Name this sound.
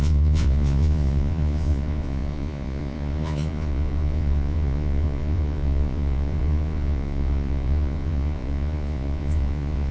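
vehicle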